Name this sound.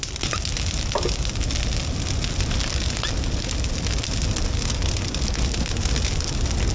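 fire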